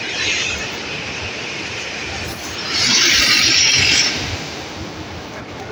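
City street background noise, with a rushing hiss that swells about two and a half seconds in and fades about a second and a half later.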